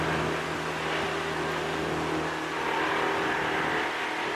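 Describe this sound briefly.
Steady mechanical hum of a running motor: low constant tones over an even rushing noise.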